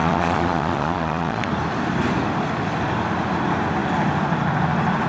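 The last cars of a freight train rolling away on the rails, heard as a steady low noise with no clear clicking rhythm.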